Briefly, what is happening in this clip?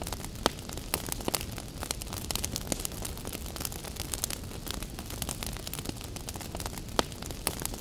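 Wood fire crackling, with many sharp pops and snaps, a few louder ones among them, over a steady low rush.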